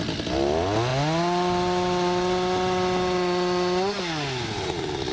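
Two-stroke chainsaw revved up about half a second in and held at full throttle for about three seconds while it cuts through the top of a wooden bridge pile, then dropping back to idle.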